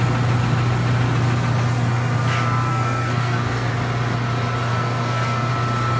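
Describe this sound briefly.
Stoelting F431 soft serve machine running with a steady mechanical hum from its refrigeration and beater motors.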